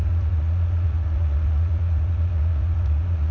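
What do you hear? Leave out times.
Engine running with a steady low drone and a hiss above it.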